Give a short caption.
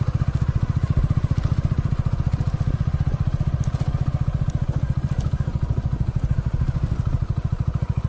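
Motorcycle engine running while riding along a dirt road, heard from on the bike: a steady drone with a fast, even beat.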